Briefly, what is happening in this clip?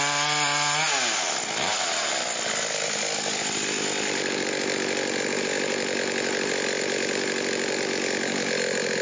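Pioneer P60 two-stroke chainsaw cutting through a large log under load, its engine note holding fairly steady with slight wavers.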